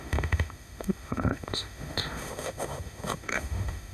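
Handling noise close to the phone's microphone as the phone, its strapped-on lens and the coin are moved: a few soft clicks and rubbing sounds, with a sharper knock about three and a half seconds in.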